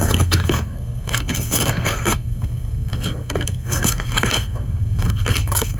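Baseball cards being flipped through by hand: faint, irregular clicks and slides as cards are pushed off the stack one after another.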